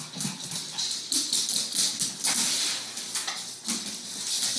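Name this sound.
dog claws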